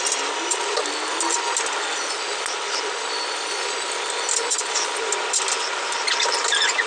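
Small clicks and crinkles of sticker paper being handled: scissors snipping a sticker out at the start, then stickers pressed onto a phone's hard back. One sharp tap about two seconds in is the loudest sound.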